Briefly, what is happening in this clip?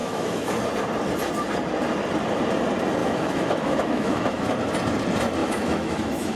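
A ČD class 162 electric locomotive, running alone, passing on the station tracks, its wheels clattering over rail joints and points.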